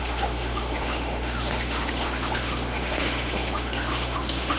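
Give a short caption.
Aquarium filters and pumps running.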